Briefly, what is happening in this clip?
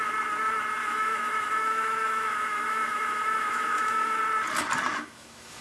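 JVC TD-X401 two-motor cassette deck rewinding a tape at speed: a steady motor-and-tape whine.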